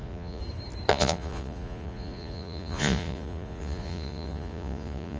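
A knife set down on a tabletop and a soft-plastic bait handled: two quick light clicks about a second in, then a duller knock about two seconds later, over a low steady hum.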